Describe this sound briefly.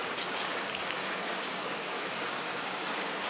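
Hard-boiled egg peeling machine running: its stainless-steel rollers and chain conveyor clatter and rattle steadily under a hiss of spraying water. A few sharper knocks stand out now and then.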